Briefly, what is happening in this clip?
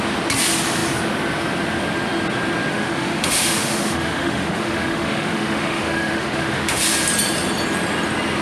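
Small degating hammer running continuously against metal castings, a loud, rapid, steady hammering as it breaks the gates and risers off the castings.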